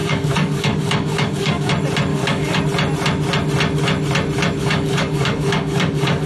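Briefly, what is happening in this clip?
Brunetti automatic meat slicer cutting a frozen block of meat.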